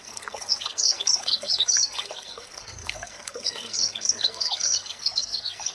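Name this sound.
songbird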